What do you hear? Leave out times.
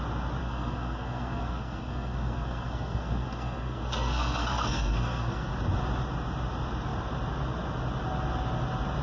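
Car engine idling steadily, heard from inside a car's cabin.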